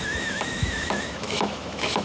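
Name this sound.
kettle, knife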